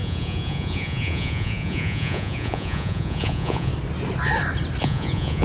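Birds chirping over steady low outdoor background noise, with scattered soft knocks and scuffs of bodies and bare feet on foam mats.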